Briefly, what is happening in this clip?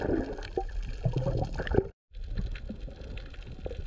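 Underwater action-camera sound: water sloshing and bubbling around a swimmer, with a few louder bubbling spells and clicks.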